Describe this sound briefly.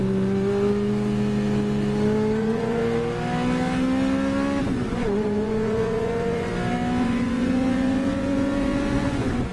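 In-cabin sound of a Lotus Elise 111R's four-cylinder engine under hard acceleration.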